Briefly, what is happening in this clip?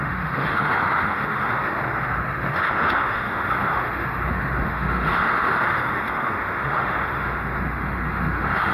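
Boat at sea.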